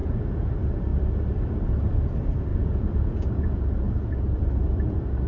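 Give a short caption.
Steady road and tyre noise of a car driving at highway speed, heard from inside the cabin: an even low rumble with a couple of faint ticks.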